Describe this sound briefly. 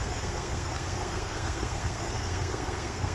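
Steady rush of running water from a small stream, with a low rumble underneath.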